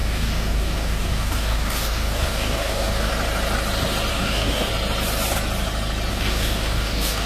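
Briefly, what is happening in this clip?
The Hyundai H1 Starex's 2.5-litre turbo-diesel idling, a steady low hum heard inside the passenger cabin, with a few light clicks.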